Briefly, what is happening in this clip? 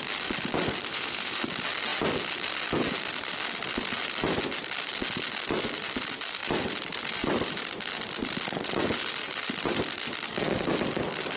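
A 200-shot consumer fireworks battery (cake) firing in a rapid, unbroken run of shots and bursting effects, with no gap between them.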